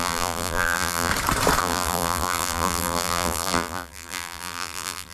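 Plastic packaging crinkling and rustling as the box is rummaged through, with one sharp click about three seconds in; then it goes quieter.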